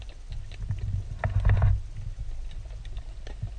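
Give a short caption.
Underwater ambience picked up by the camera: a steady low rumble with many faint scattered clicks and crackles, and one louder, muffled burst of noise late on.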